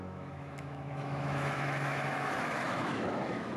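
A 1991 Ford Fiesta 1.4 hatchback drives past at speed. Its steady engine note and tyre noise swell as it approaches, are loudest about one and a half seconds in, then fade.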